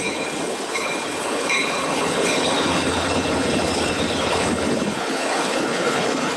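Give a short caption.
Caltrain EMD F40PH-series diesel locomotive rumbling along the platform with its train of passenger cars, while a level-crossing bell dings steadily in the background.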